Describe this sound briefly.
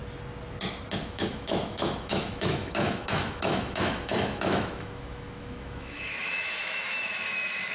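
Workshop tool sounds in several short cuts: a long stretch of rough, rasping noise.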